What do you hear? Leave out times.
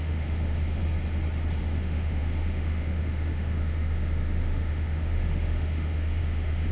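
Vehicle engine running steadily, heard from inside the cab as a deep, unbroken drone.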